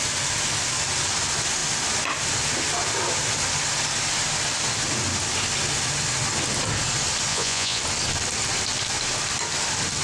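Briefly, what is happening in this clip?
Homemade tortilla chips deep-frying in oil in a steel pan: a steady bubbling sizzle.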